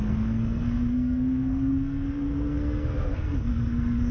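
Motorcycle engine running while riding, its note climbing slowly and then dipping a little past three seconds in, over steady low wind and road rumble.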